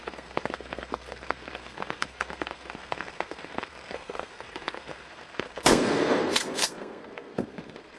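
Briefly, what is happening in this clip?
Steady rain falling throughout.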